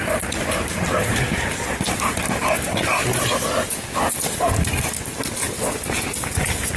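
A man and a German Shepherd walking on concrete paving slabs: shuffling footsteps with many irregular, sharp little clicks.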